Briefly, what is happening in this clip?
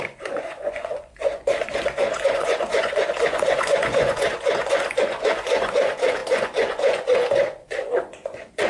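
Metal spoon rapidly scraping and stirring blended pineapple pulp in a strainer, pressing the juice through into a bowl with wet, liquid sounds.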